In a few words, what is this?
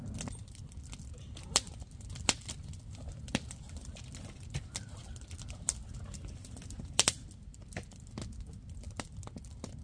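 campfire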